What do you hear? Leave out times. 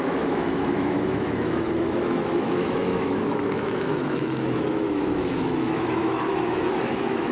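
A pack of limited late model stock cars circling a short oval track, their engines making a loud, continuous drone whose pitch rises and falls slowly as the cars go round.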